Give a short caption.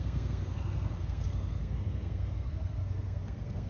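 City street traffic on wet roads: motorcycles and cars passing close by, a steady low rumble of engines and tyres, with people's voices in the background.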